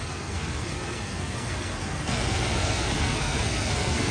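Steady rushing hiss of background noise, which turns louder and brighter about two seconds in.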